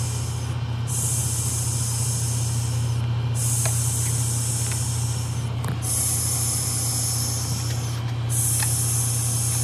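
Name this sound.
white noise machine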